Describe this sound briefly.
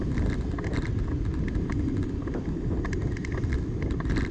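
Wind buffeting the microphone and road rumble from riding along a city bike lane, with rattling clicks throughout.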